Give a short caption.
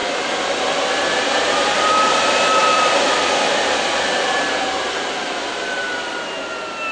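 Power Jack inverter's cooling fans run under a remote fan test.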